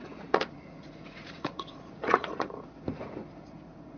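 Small plastic clicks, taps and rattles from a plastic pill bottle, its snap caps and a syringe being handled on a wooden desk. There is a sharp click about half a second in and a quick cluster of clicks just past the middle.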